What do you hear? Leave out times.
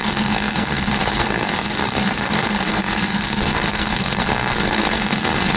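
Wire-feed (MIG) welder arc running as a steel tab is welded onto an angle-iron bracket, over a steady low hum.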